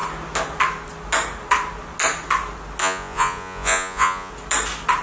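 Ping-pong rally: a plastic table-tennis ball clicking in a steady rhythm off the tabletop and a paddle, about two to three hits a second, with a faint low hum underneath.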